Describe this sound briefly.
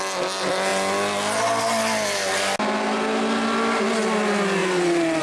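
Hill-climb race cars at full throttle up a twisty road, one after another: engines rev high and fall away again and again with gear changes and braking for the bends, with some tyre squeal.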